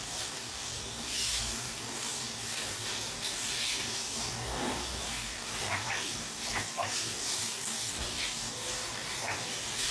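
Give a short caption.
Chopped vegetables sizzling in hot oil in a steel wok as they are stir-fried. A wooden spatula scrapes and taps against the wok now and then.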